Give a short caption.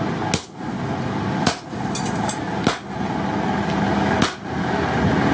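Hand-hammer blows on a red-hot mild-steel axe head over an anvil plate, driving a steel punch into the eye.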